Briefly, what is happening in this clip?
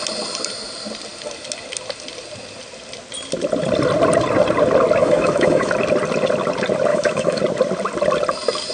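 Scuba diver breathing through a regulator underwater: three long bubbling exhalations.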